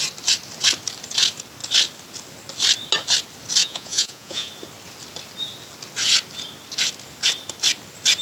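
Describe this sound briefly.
Small knife cutting through firm watermelon rind.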